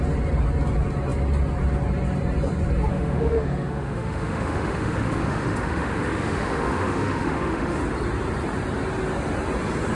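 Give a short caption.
Yutong E12 battery-electric bus: a steady low hum from the moving bus in the cabin.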